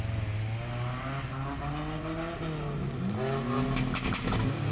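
Small Suzuki Katana 4x4's engine working at low revs on an off-road section, its pitch rising about three seconds in as it is revved. A brief cluster of sharp clatters comes about four seconds in.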